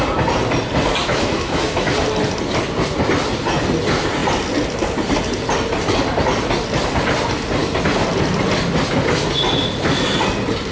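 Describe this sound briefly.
Indian Railways ICF passenger coaches rolling past over points and rail joints, their wheels clattering steadily as the train enters the station.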